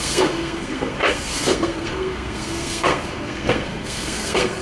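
Irregular sharp knocks and clicks of hard candy being worked by hand on a workbench, about six over five seconds, the loudest near the middle.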